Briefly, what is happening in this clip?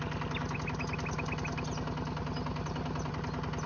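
Tractor engine running steadily with a fast, even knocking beat.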